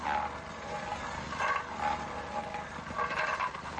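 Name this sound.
plate compactor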